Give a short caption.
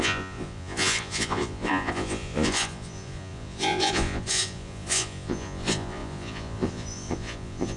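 A hand ratchet on a long extension clicking as a bolt is worked, with metal tools clinking and knocking.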